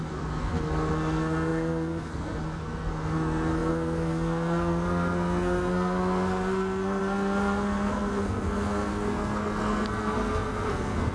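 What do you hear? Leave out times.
Mazda RX-7's two-rotor rotary engine heard from inside the race car at high revs, its pitch slowly climbing.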